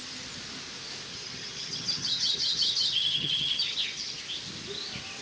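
A small songbird singing one fast trilled phrase, high-pitched and quickly repeated, starting about one and a half seconds in and lasting about two seconds, followed by a few scattered chirps over a faint outdoor background.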